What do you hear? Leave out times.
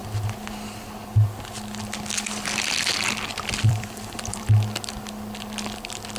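Irregular footsteps crunching on a dirt forest trail strewn with dry twigs and pine needles, with rustling of clothing and gear, under a faint steady low hum.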